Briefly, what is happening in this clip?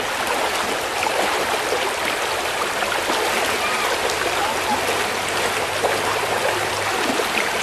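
Stream water running steadily, with scattered sharp knocks in the first part.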